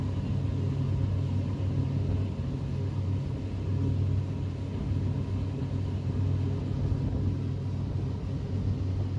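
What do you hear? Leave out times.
A ferry's engine running steadily with a low drone while underway, with the wake's water rushing along the hull.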